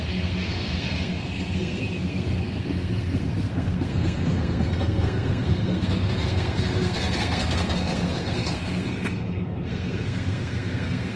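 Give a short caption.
BNSF double-stack intermodal freight train rolling past at close range: steady rumble of steel wheels on rail under the loaded container well cars.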